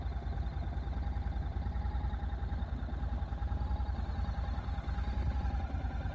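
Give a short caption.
2015 Honda NC700X's 670 cc parallel-twin engine idling steadily in neutral.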